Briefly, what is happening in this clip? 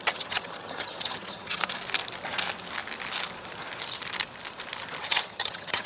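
Plastic Amazon poly mailer bag crinkling and crackling in an irregular run as it is handled and slit open with a snap-off utility knife.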